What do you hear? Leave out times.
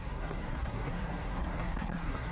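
Porsche 944 Spec race car's inline-four engine running hard at racing speed, heard from inside the car.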